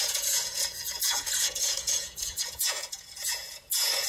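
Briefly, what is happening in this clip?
Metal slinky hanging from a plastic cup, its coils hitting the ground again and again: each hit sends a ringing zap up the spring that the cup amplifies, the laser-blaster 'pew' sound.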